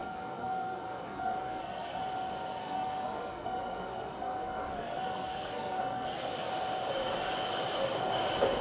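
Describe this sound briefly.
Japanese level-crossing alarm ringing its slow-tempo "kan-kan" warning tone while a Toden Arakawa Line tram approaches and passes.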